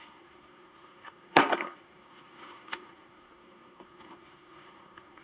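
Knife blade prying and scraping at wooden hive frames: a loud knock and scrape about one and a half seconds in, a sharp click about a second later, and a few lighter taps. Bees buzz faintly in the background.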